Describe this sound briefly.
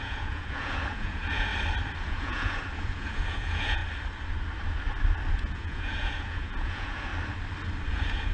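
Snowboard sliding and carving down a snow slope.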